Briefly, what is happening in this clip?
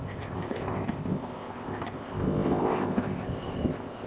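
Westland Wessex helicopter in flight, its rotor beat and turbine sound growing louder and softer in turns as it manoeuvres.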